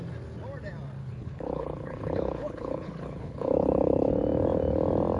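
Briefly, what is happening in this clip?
Four-wheeler (ATV) engine running under way, holding a steady pitch for long stretches with brief changes of throttle.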